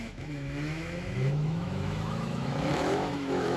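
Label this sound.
car engine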